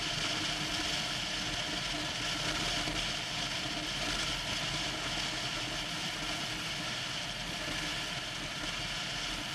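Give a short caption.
Motorcycle engine running steadily while riding at street speed, mixed with a steady hiss of road and air noise.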